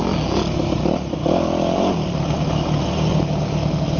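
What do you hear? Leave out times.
Dirt bike engine running hard and revving up and down as the rider climbs a rough hill trail, heard close up from a camera mounted on the bike.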